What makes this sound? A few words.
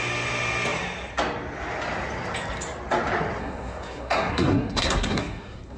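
chain hoist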